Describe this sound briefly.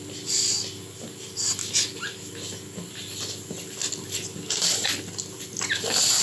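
Ten-day-old pug puppies suckling at their mother: soft, irregular wet smacking clicks and snuffly breathing over a steady low hum.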